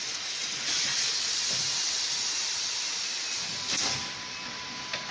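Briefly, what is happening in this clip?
Heat transfer machine for 5-gallon plastic water bottles at work: a steady hiss with clicks and clunks from its mechanism and several short beeps.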